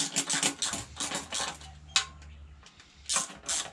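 Hand ratchet clicking quickly in short spells as it runs the sump pan bolts down on a Ford 351 Cleveland V8. One louder click rings briefly in the middle, and a steady low hum sits under it in the middle.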